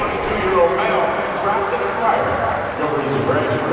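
Stadium crowd chatter: many voices talking at once, none of them clear.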